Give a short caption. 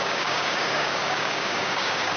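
Steady rain falling, with many scattered, louder single drops landing close by.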